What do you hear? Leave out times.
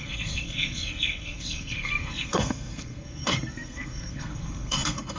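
Metal kitchen utensils clinking and knocking against a cooking pot.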